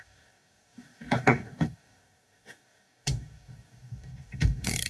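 Light metal clicks and knocks as an old tractor starter motor is handled and a socket wrench is set on one of its bolts, growing into a denser clatter of handling from about three seconds in.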